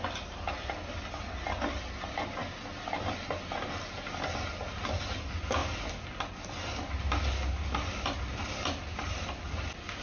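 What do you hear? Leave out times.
Hand-cranked spiralizer cutting a yellow squash into noodles: a crisp scraping crackle with scattered clicks from the blade and turning handle.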